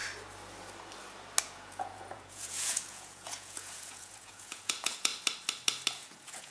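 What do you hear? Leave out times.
Metal measuring spoon clinking and scraping against a small can and a measuring cup as baking soda and flour are measured out.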